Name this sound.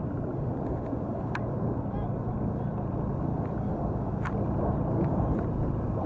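jet aircraft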